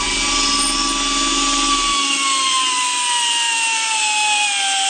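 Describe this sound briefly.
Pneumatic cut-off tool with a small abrasive disc cutting a stainless-steel exhaust tip, giving a steady high whine.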